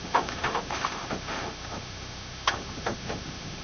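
A series of sharp knocks and clunks from gear being handled and set down beside a vehicle, the loudest right at the start and just before the end.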